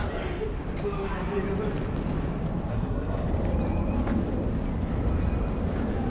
London, UK - Walking with Crickets
Continuing a sonic trend that originated in China during the Tang Dynasty, sound artist Lisa Hall from London College of Communication guides a group on a sound walk, each member carrying a small speaker playing sounds of a cricket. Binaural recording employing PM-01 Luhd microphones into a Tascam DR-05.